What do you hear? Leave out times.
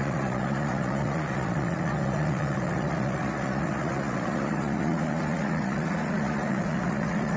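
Engine-driven sand hammer mill running while grinding sand: a steady engine drone over a dense rushing noise from the mill.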